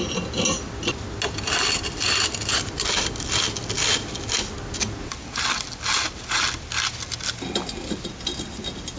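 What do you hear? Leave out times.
Bicycle chainrings and chainring bolts clinking, scraping and tapping against each other as a triple crankset is put together by hand, in many short irregular clicks and rubs.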